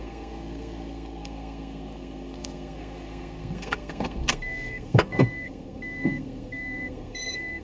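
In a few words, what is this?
car engine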